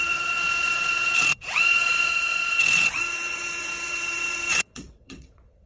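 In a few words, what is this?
power drill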